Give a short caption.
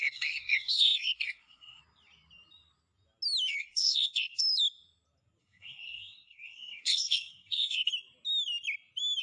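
Oriental magpie-robin singing.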